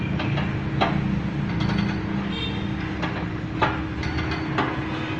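Scattered sharp metal clanks and clicks, about five over a few seconds, from the steel frame and linkage of a tractor-mounted tine cultivator as its lever is worked by hand, over a steady hum.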